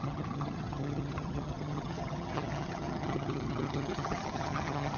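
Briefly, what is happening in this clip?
A boat's motor running steadily as the gigging boat moves through shallow water.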